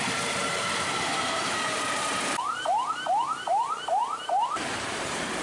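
Ambulance siren in a fast wail: about five quick rising sweeps, each dropping sharply back, that cut off suddenly. Before it comes a steady rushing noise with faint held tones from a train passing in rain.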